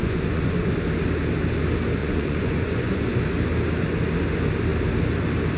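A steady low hum with a hiss over it, unchanging throughout, with no distinct sounds standing out.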